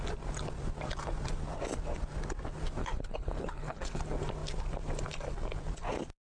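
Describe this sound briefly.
Close-miked eating sounds: many sharp wet mouth clicks and smacks while a person eats a soft chocolate cream dessert by the spoonful.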